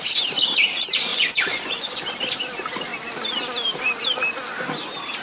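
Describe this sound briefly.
Wild birds chirping and calling.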